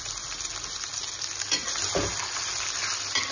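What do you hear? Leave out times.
Beef liver frying in oil in a wok with sliced onion and ginger, sizzling steadily.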